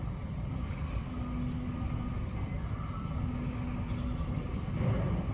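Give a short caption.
Steady low rumble.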